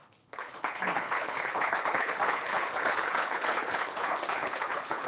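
Audience applauding, many hands clapping, starting suddenly about half a second in after a short quiet.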